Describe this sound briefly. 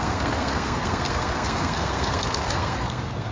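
Steady rain, with water pouring and splashing down the cups of a rain chain and many small drip ticks.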